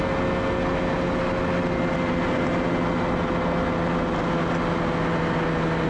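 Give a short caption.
Snowmobile engine running steadily under way along a snowy trail, its pitch wavering slightly.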